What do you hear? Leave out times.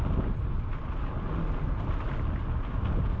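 Wind buffeting the microphone of a helmet-mounted GoPro while cycling: a steady low rumble.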